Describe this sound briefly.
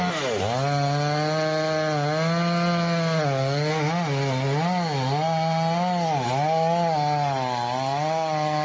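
Two-stroke chainsaw cutting into a palm trunk at high revs, its pitch sagging and recovering again and again as the chain bogs in the wood.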